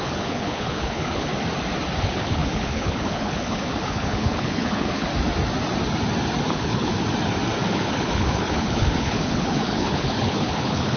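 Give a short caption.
Steady rushing of a river, with uneven low rumbling of wind buffeting the microphone.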